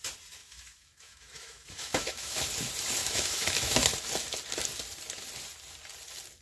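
Plastic crinkling and rustling as it is handled, with many sharp crackles. It starts about two seconds in, is loudest in the middle, and dies away near the end.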